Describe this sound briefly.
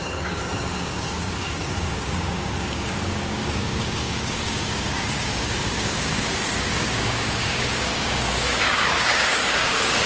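Siemens Type 5 light rail train's electric traction drive whining as it pulls away.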